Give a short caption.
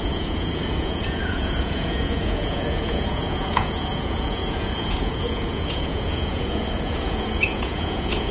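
Steady, high-pitched trilling of insects, with a few faint short clicks scattered through it.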